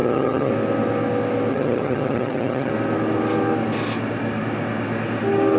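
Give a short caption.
Union Pacific diesel locomotive's air horn sounding a chord.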